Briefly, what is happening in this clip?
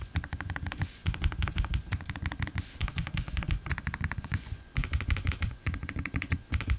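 Typing on Lofree Flow and Flow Lite low-profile mechanical keyboards.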